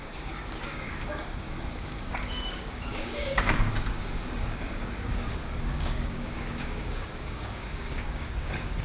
Huangpu District, Shanghai - Old neighborhoods
Walking in the narrow old residential shuttle, Binaural recording, Zoom H6+ Soundman OKM II
Shanghai, China, 27 November 2013, 16:25